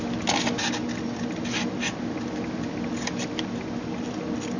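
Household scissors snipping through sheet paper, cutting out a fish-shaped template: faint, irregular snips over a steady low hum.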